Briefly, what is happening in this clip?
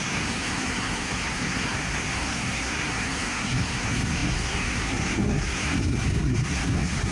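Continuous noise of heavy rain and rushing floodwater.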